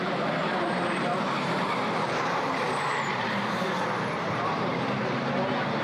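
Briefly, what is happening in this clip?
Engines of a pack of saloon stock cars racing together, revving up and down continuously as they lap the track.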